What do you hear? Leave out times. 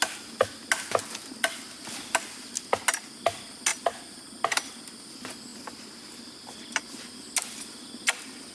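Blade chopping bamboo.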